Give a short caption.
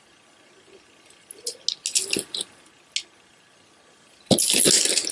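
Stone and glass beads and metal chain of a necklace clicking and rattling against each other as it is handled, in several short clusters.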